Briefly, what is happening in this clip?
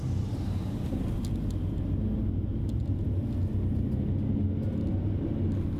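Minibus engine and road noise heard from inside its cabin as it pulls away from a stop and picks up speed.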